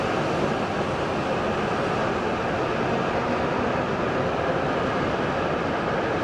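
E7/W7-series Hokuriku Shinkansen train running past the platform: a steady, loud rush of air and wheel-on-rail rolling noise that holds an even level.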